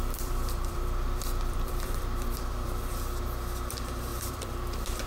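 Scattered faint clicks and rustles of plastic-bagged comic books being handled, over a steady low hum.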